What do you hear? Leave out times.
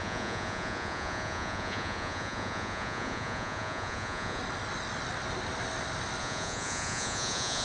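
WLtoys V262 quadcopter's motors and propellers running steadily in flight.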